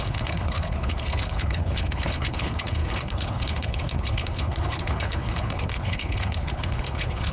Tempelhofer Feld, Berlin, Deutschland - wind wheel, Almende Kontor
wind wheel build of old bike parts, urban gardening area
(SD702, AT BP4025)